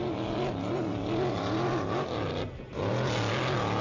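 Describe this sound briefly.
GP2 hydroplane's engine running hard at speed, its pitch wavering up and down as the boat skims across the water.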